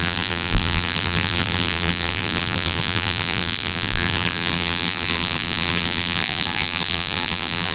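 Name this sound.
grilling meat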